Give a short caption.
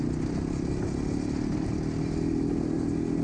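Quad bike (ATV) engine running steadily as it rides along a rough dirt and gravel track.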